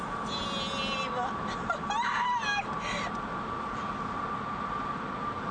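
Steady road and wind noise inside a moving car's cabin at highway speed, with a constant thin whine. A brief voice sound comes about two seconds in.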